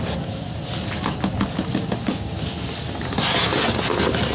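Stiff paper wrapping of a firecracker handled and unrolled by gloved hands: scattered light taps and clicks, then a louder burst of paper rustling and crinkling about three seconds in.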